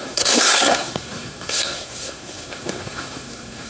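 A steel mason's trowel scraping mortar onto the end of a hollow concrete block, buttering the face-shell edges for a full head joint: one loud swipe about half a second in, then a few fainter scrapes.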